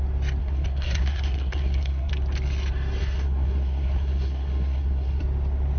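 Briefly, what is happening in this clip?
A man chewing a mouthful of Burger King Whopperito, a Whopper wrapped in a flour tortilla.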